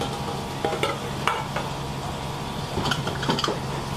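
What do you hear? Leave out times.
Food sizzling in frying pans over high heat.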